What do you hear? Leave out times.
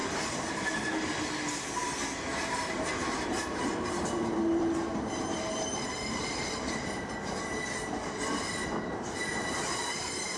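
Wheels of a South Western Railway Class 455 electric multiple unit squealing as the train moves through station pointwork, several high steady squeal tones over the running noise, with occasional clicks of the wheels over rail joints.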